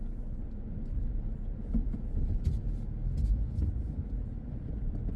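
Vehicle heard from inside the cabin, moving slowly on a rough dirt road while turning around: a low rumble of engine and tyres with scattered short knocks and crunches from the wheels.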